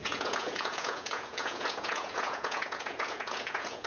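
Audience applauding: dense clapping from many hands, breaking out suddenly as the talk ends.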